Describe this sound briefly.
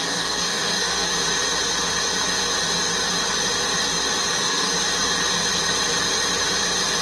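Propane-oxygen lampworking torch burning with a steady hiss.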